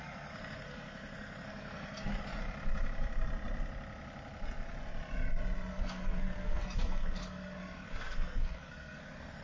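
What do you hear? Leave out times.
Kioti compact diesel tractor running steadily as it tows a chicken coop trailer.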